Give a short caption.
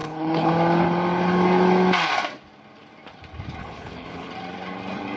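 Chaff-cutter chopping machine driven by a 1 HP electric motor over a V-belt, whining as it runs, with three loud bursts of chopping as a stalk is pushed into the blades.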